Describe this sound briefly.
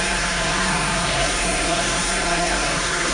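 Homemade battery-fed generator rig running, giving off a steady electrical hum with several tones layered over it.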